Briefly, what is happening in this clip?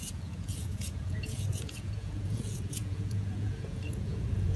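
Garlic cloves being sliced on a small metal hand slicer.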